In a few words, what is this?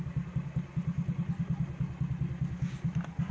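motorcycle engine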